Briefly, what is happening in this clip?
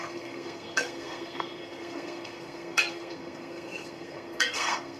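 Perforated steel spatula stirring raw papaya and potato chunks in a steel kadai, mixing in a spice paste, with about five sharp metal clinks against the pan spread through the stirring. A faint steady hum runs underneath.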